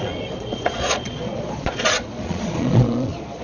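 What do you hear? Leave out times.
Metal spoon scraping and clinking against a large aluminium pot as curry is scooped out, with several sharp metal clinks and knocks.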